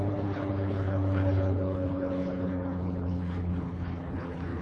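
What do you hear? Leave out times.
A propeller plane flying over.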